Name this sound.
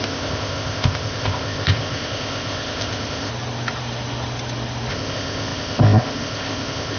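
computer keyboard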